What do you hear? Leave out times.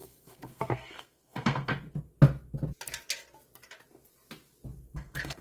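Small kitchen appliances being picked up and set down on a countertop.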